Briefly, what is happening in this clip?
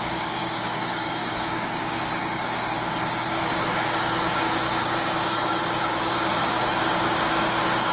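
Oshkosh M1070 tank transporter's diesel engine running steadily at low revs.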